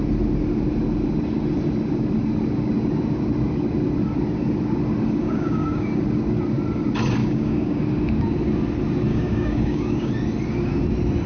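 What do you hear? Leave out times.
Parramatta Light Rail tram, a CAF Urbos electric light rail vehicle, humming steadily while standing.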